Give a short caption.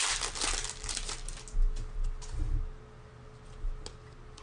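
Foil trading-card pack being torn open.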